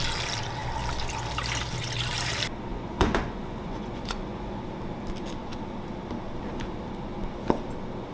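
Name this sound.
knife chopping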